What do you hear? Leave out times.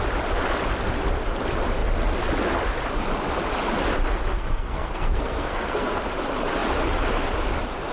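Small wind-driven waves splashing and washing onto a pebble shore in repeated surges, with gusty wind rumbling on the microphone.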